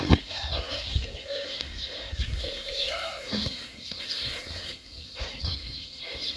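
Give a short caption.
Newborn kittens mewing.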